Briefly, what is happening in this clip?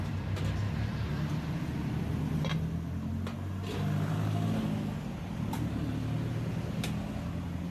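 Steady low hum of a running engine, as of a vehicle idling close by. A few sharp clicks, a metal ladle knocking on steel bowls and pots, are heard over it.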